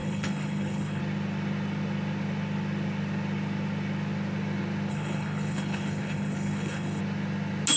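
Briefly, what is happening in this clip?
Microwave oven running with a steady low hum.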